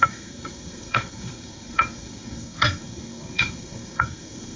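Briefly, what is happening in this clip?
Knife blade being stropped by hand on a paddle strop to polish it.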